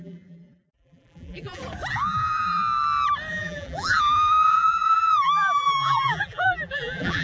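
A young woman screaming on a slingshot ride: two long, high-pitched held screams followed by several shorter ones, with a burst of rushing noise near the end.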